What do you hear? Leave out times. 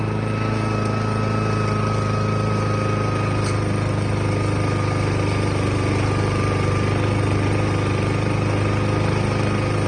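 Craftsman walk-behind mower's 159cc engine running steadily while the mower is pushed across the lawn.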